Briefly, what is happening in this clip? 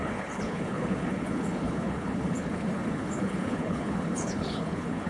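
Steady hiss of wind and rippling lake water, with a small bird giving short, high chirps scattered throughout.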